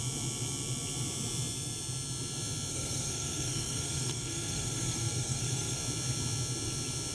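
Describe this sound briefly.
Small water-circulation pump and ultrasonic bath running together: a steady low hum under a high, many-toned whine.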